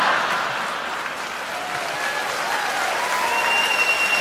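Audience applauding, loudest at the start and easing off, with a few high held notes sounding over the clapping in the second half.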